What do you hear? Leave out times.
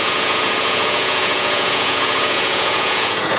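Milling machine face-milling the top of a cast iron vise body casting: a steady motor whine under the dense scratching of the cutter in the iron, the sound shifting abruptly several times.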